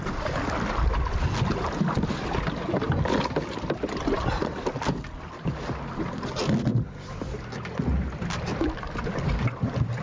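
Wind buffeting the microphone on an open boat, a heavy irregular rumble, with many short knocks and clicks of handling throughout.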